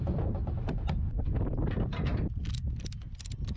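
A low rumbling for the first two and a half seconds, then a ratchet tie-down strap being cranked tight: a quick run of sharp metal clicks.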